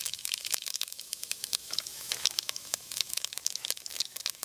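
Whole spice seeds frying in hot oil in a clay pot: steady sizzling with many quick sharp crackles and pops.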